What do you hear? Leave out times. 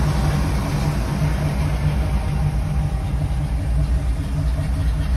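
1981 Jeep CJ7's engine idling steadily.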